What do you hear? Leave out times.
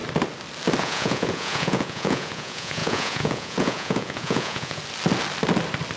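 Fireworks display: aerial shells bursting in rapid, overlapping volleys, a dense run of bangs and popping crackle.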